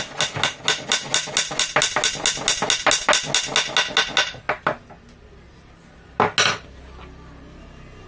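Hammer tapping a wooden dowel into a hole in a rubberwood rail: a quick, even run of light strikes, about five a second, for four to five seconds, then a few slower taps. One louder knock comes about six and a half seconds in.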